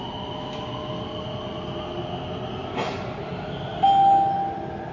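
Inside a BTS Skytrain car running along the elevated track: steady running noise with a steady whine. A click comes about three seconds in, and a short, brighter tone sounds about a second later.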